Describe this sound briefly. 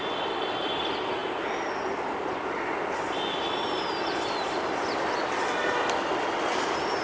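Steady background rumble with several short, high bird chirps and downward-sliding calls over it.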